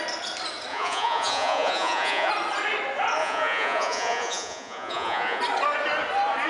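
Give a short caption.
Basketball being dribbled on a hardwood gym floor, with the voices of players and spectators throughout, echoing in a large gymnasium.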